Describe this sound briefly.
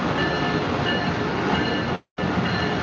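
An Amtrak Acela Express trainset running past on the adjacent tracks.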